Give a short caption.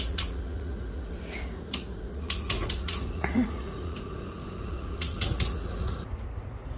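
Fischer four-burner gas cooktop's spark igniter clicking in four quick trains of four or five clicks each as the burners are turned on one after another and light.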